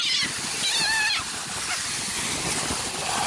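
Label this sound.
gull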